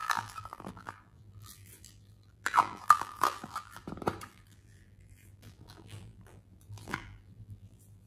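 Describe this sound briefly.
Small plastic toy containers clicking open and shut and glitter being shaken out of them onto a glass dish, in four short bursts of clicks and rattles.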